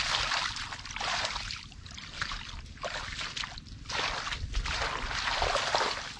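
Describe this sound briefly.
Water splashing and sloshing in several long surges, with short lulls between them.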